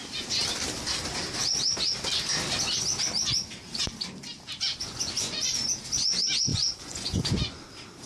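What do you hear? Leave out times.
Small aviary finches chirping and twittering, with quick runs of short high notes repeated again and again.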